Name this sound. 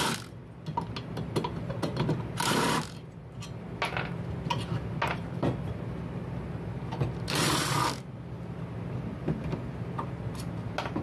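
cordless drill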